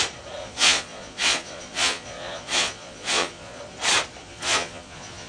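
Eight short, sharp puffs of breath blown through a drinking straw onto wet acrylic paint, in a steady rhythm of roughly one and a half puffs a second.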